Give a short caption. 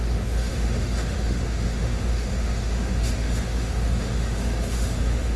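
Steady low hum and hiss of the background, with crickets chirping faintly and evenly.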